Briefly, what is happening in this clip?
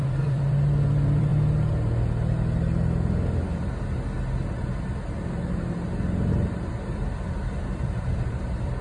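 Dodge car's engine heard from inside the cabin under acceleration, with a manual gearbox.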